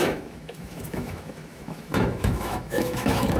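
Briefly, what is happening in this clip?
Irregular footsteps of rubber boots knocking on corrugated steel roofing sheets.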